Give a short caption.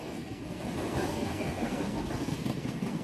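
Freight train of tank cars rolling past at close range.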